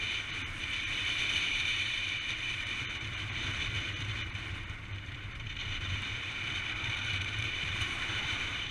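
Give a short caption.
Wind rushing over a handlebar-mounted action camera on a fast downhill run, mixed with mountain bike tyre noise on wet tarmac.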